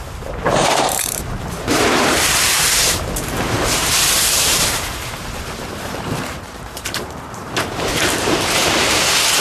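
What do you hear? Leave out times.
A heavy tarp rustling and flapping in several bursts as it is dragged off a bandsaw mill.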